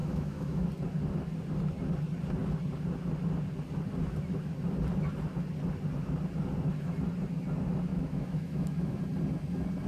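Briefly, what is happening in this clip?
Cabin noise of a Southwest Boeing 737 taxiing to the gate: the jet engines running at idle as a loud, steady low hum.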